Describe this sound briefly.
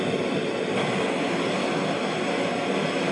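Gas torch burning steadily with a rushing hiss while its flame heats the neck and tang of a steel scythe blade to red heat for bending.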